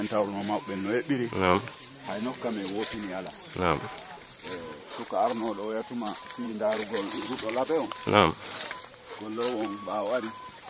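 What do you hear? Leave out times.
Insects droning in one steady high-pitched note, with people talking in the background throughout.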